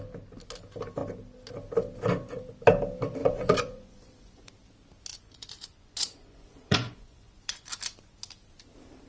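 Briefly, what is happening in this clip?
Hands unfastening and lifting off a mini lathe's end gear cover: irregular light clicks, taps and scraping.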